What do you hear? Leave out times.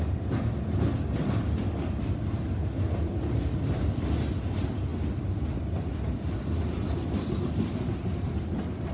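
Freight train of boxcars rolling past at close range: a steady heavy rumble with the rapid clickety-clack of steel wheels over the rail joints.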